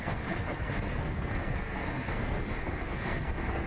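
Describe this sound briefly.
Steady, loud running noise of trains at speed on parallel tracks: steel wheels rolling on rails, heard from an open window of a moving passenger coach with a double-stack container freight train running alongside.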